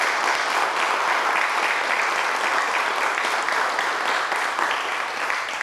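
Audience applauding, steady and sustained, dying away near the end.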